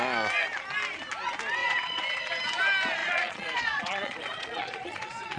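Several people shouting and calling out at once at a baseball game, their voices overlapping so that no words stand out, with a few sharp clicks among them.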